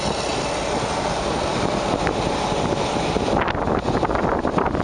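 Steady road and wind noise heard inside a car cruising at highway speed. From about three and a half seconds in, uneven gusts of wind buffet the microphone.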